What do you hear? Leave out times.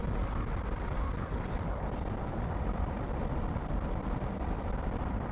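Wheel loader's diesel engine running steadily, with heavy wind noise buffeting the microphone.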